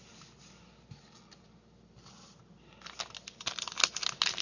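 A foil trading-card pack crinkling and tearing as it is handled and opened, starting about three seconds in as a run of quick sharp crackles.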